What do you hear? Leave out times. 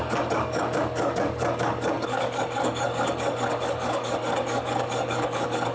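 Three-inch carbide-insert face mill on a milling machine cutting the cast iron flange of a warped exhaust manifold to true it flat: a rapid, even stream of insert strikes that pulses in loudness, over the steady hum of the spindle motor.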